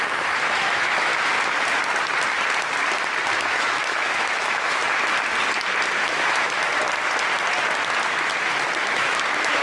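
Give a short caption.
Concert hall audience applauding steadily, a dense, unbroken clapping.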